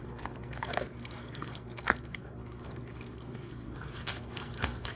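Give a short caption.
A German shorthaired pointer chewing a treat: irregular crunches and wet mouth clicks.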